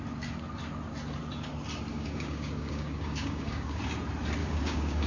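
Belt-driven machinery of a village flour and mustard-oil mill running: a steady low hum with a constant run of clicks and knocks, a little louder near the end.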